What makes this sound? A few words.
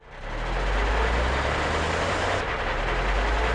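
truck engine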